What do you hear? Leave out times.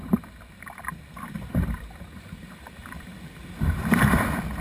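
Ocean surf washing around a kayak's bow as it punches out through breaking waves.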